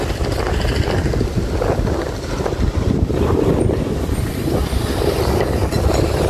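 Wind buffeting the microphone: a loud, uneven low rumble, with engine noise mixed in.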